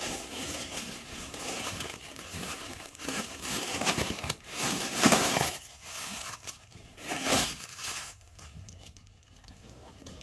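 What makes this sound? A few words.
packing paper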